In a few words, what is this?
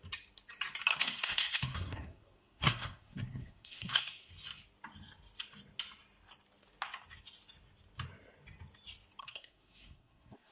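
power drill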